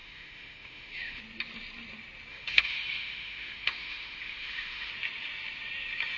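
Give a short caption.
Ice hockey skate blades hissing and scraping on the rink ice.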